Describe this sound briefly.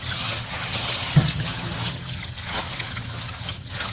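Soft crinkling and rustling of packaging handled close to the microphone, with scattered small clicks, as the tooth polish is got out. A steady low electrical hum runs underneath.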